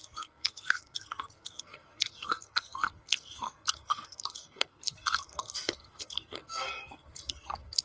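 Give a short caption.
Close-miked crunching and chewing of a clay roti, a thin flat disc of clay.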